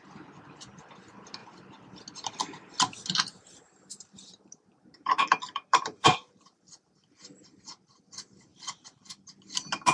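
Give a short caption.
Irregular light clicks and ticks of a hand Torx T25 screwdriver backing out the screws of the cover plate over a trailer wiring socket, with the plate and screws being handled.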